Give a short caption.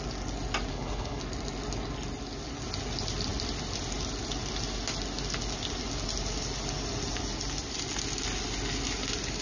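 Bite-size chicken breast pieces coated in curry powder and potato starch frying in oil in a nonstick pan. The sizzle is faint and patchy while pieces are added.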